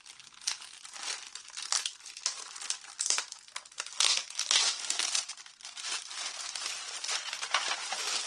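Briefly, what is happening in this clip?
Thin plastic wrap crinkling and tearing as it is pulled off a hard plastic coffee-pod carousel.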